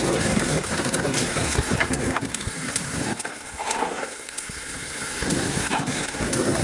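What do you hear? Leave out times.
Ride noise from a YT Capra enduro mountain bike descending a dirt forest trail: wind rushing over the camera microphone, tyres running on the dirt, and the bike clattering over bumps in irregular bursts.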